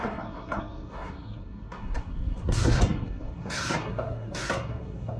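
A metal boat-trailer fender being fitted and bolted to its bracket with a wrench: a series of short metallic scrapes and clanks, roughly one a second, the loudest about two and a half seconds in.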